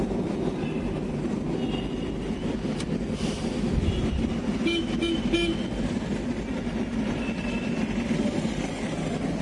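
City street traffic: a steady hum of passing cars and motorbikes, with a vehicle horn tooting in several quick short blasts about four and a half seconds in and fainter horns now and then.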